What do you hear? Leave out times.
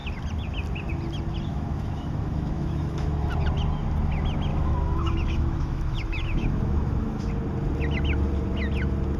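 Five-week-old chickens, brown leghorn cockerels and mixed-breed pullets, peeping in short, high chirps that come in quick clusters, over a steady low hum.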